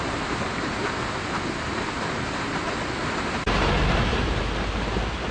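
Stream water rushing steadily. About three and a half seconds in, a sudden louder rush starts and fades back over a second or so.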